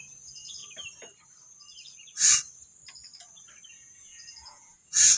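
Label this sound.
lory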